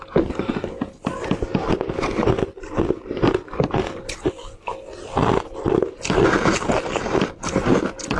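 Close-up crunching and biting of frozen ice pieces, a rapid run of sharp cracks and crackles as they break between the teeth.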